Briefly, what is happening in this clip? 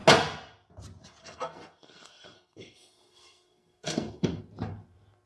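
Clatter and knocks of a woven stainless steel mesh grille insert being handled and bolted into its frame with a T-handle hex key: irregular rattles in several bunches.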